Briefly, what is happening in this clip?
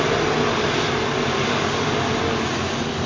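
A field of dirt-track crate late model race cars running laps together, their crate V8 engines a steady, loud drone of many engines at once.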